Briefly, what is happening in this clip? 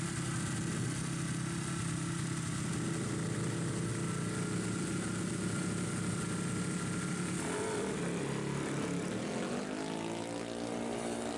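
Two motorcycle engines, a Honda Karisma running on its stock exhaust and a Yamaha NMAX scooter, run steadily side by side at the drag strip's start line.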